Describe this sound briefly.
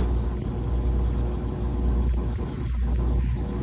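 A cricket trilling steadily in one unbroken high note.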